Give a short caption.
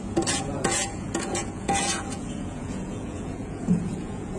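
Metal spoon scraping and knocking against a metal pan as a thick spiced mixture is scooped out onto foil.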